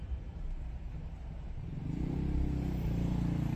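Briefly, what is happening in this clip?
Street traffic.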